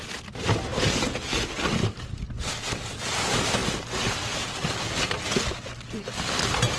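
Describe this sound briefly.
Plastic bags, crinkled paper packing and cardboard rustling and crackling as gloved hands dig through a dumpster's contents, with many quick irregular crackles.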